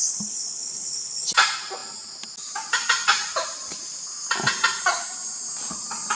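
A bird calling in three runs of short, rapid notes, over a steady high-pitched insect chorus.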